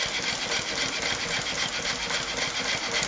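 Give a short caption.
Single-cylinder steam engine of a 2-inch scale Allchin live-steam traction engine running out of gear, a rapid, even mechanical beat from the cylinder and motion work.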